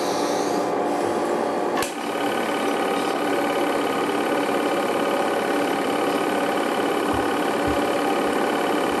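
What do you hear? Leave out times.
Steady whir and rapid clatter of a home-movie film projector running.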